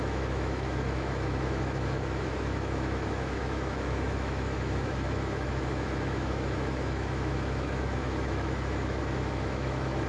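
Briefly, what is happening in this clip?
Lanson Style 3 exhaust fan running steadily, hissing over a low hum. Its bearings are worn and due for replacement.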